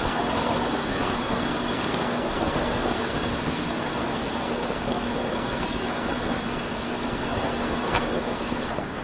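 Rushing air and the steady whine of a Bixler foam RC plane's electric pusher motor, heard through its onboard camera. The whine stops about nine seconds in, and the plane crashes into the ground with a loud sharp impact, followed by a second, lighter knock near the end.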